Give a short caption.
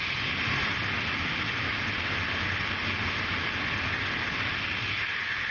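Airflow rushing over a wingsuit flyer's camera microphone in freefall: a loud, steady rush of wind.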